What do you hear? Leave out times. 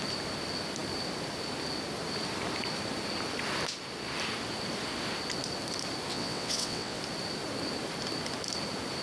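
Steady hiss of rain on grass, with a few short knocks and clicks, over a thin, steady high-pitched tone.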